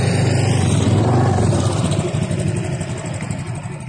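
Electric motor of a radio-controlled airplane buzzing in flight, swelling about a second in and then fading, with wind rumbling on the microphone.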